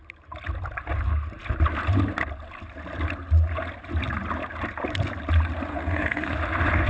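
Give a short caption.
Breaking surf and whitewater rushing and splashing right around the microphone as a surfer rides a small wave, with heavy water and wind buffeting on the microphone.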